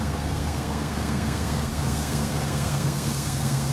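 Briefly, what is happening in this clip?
Car driving slowly through floodwater covering the road in heavy rain, heard from inside the cabin: a steady engine hum under the wash and splash of water from the tyres and rain on the windscreen.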